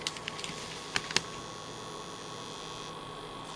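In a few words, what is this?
kitchen handling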